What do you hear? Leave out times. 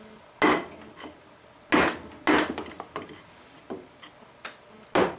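Hand-tool work on an Atlas 618 lathe: a screwdriver backing out screws.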